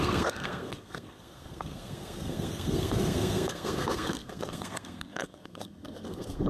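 Handling noise from a camera being moved and set down on a motorcycle's handlebar: rubbing and wind-like buffeting at first, then scattered sharp knocks and scrapes, with a cluster of knocks near the end.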